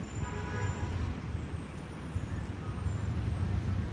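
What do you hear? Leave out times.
Steady low rumble of city street traffic.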